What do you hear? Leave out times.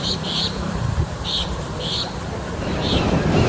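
Floodwater splashing and rushing around a vehicle driving through a flooded street, with a low engine hum and wind on the microphone.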